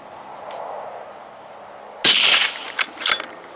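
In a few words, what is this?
rifle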